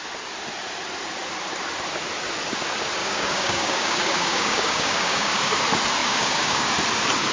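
Small waterfall's rushing water, a steady hiss that grows gradually louder over the first few seconds.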